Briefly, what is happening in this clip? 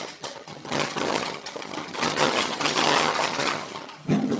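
Brown paper bag crinkling and rustling as a tall beer can is pushed into it and handled.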